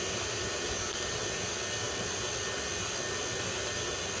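KitchenAid Classic stand mixer running, its motor giving a steady whir with a faint high whine as the beater works flour into thick pound cake batter. One small click about half a second in.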